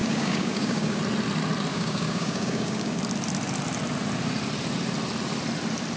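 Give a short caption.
A procession of cruiser and touring motorcycles and trikes riding past at low speed, a steady, loud rumble of many engines at once.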